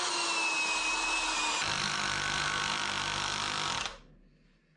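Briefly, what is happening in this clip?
Parkside Performance PSBSAP 20-Li A1 brushless cordless drill-driver, in low gear, driving a long carpentry screw into hardwood.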